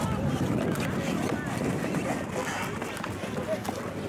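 People talking in the background outdoors, with a few separate sharp knocks that fit a horse's hooves striking the ground as it gaits past.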